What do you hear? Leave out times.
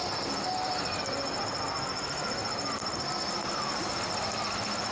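A pair of distant EMD G22U diesel-electric locomotives approaching.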